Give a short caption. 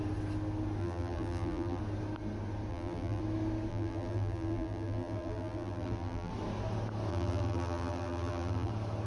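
New Idea Uni-System combine running steadily, a loud, even engine and machinery drone with a constant hum.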